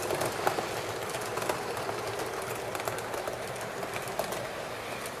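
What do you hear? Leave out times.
HO-scale model train, a Fleischmann BR 39 steam locomotive with passenger coaches, running on the track with a steady rolling rumble and small clicks of wheels over rail joints.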